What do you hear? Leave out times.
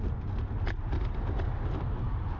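Wind buffeting the microphone of a camera riding along on a bike, a steady heavy rumble.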